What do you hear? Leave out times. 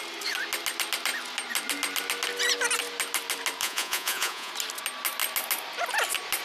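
Hand hammer striking hot leaf-spring steel on a small steel block anvil.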